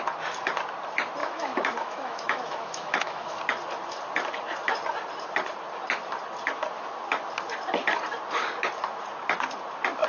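A quick, slightly irregular series of sharp light clicks or taps, about two to three a second, over a steady background hiss.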